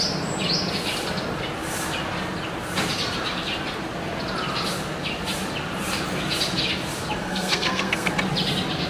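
Short high chirps repeated in quick runs, over a steady low murmur of distant voices.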